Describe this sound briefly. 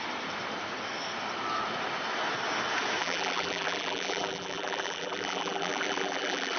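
Electric tram running past close by.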